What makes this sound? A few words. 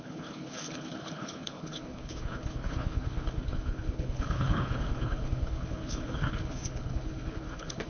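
waves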